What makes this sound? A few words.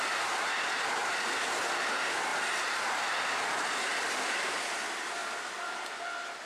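level crossing bell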